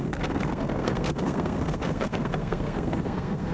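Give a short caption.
Porsche Cayman R's mid-mounted 3.4-litre flat-six engine running steadily at around four thousand rpm in fourth gear, heard from inside the cabin under heavy wind and road noise.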